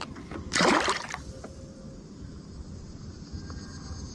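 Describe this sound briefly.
A small catfish splashing into the water as it is let go over the side of a boat.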